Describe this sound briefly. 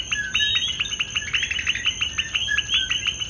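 Chorus of coquí frogs calling over and over, many short rising two-note calls overlapping densely, with a steady high whine underneath.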